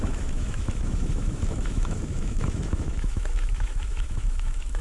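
Heavy wind buffeting on a camera microphone while riding a mountain bike down a rough dirt track, with frequent clicks and knocks from the bike rattling over the bumps.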